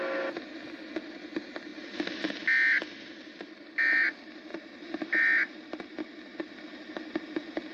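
Three short, high-pitched data bursts from a RadioShack weather radio's speaker, about 1.3 seconds apart: the NOAA Weather Radio SAME end-of-message code that closes an Administrative Message broadcast. A steady tone stops about half a second in, and faint irregular clicks run through the hiss.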